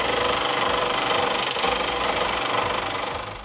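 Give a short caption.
SIP 16-inch scroll saw running with its blade stroking up and down, cutting through a thin non-ferrous metal angle section: a loud, steady metallic rattle with a ringing tone.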